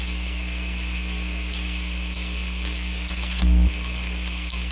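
Computer keyboard typing, a quick run of keystrokes in the second half after a few scattered clicks, over a faint steady electrical hum. A short low thump about three and a half seconds in is the loudest sound.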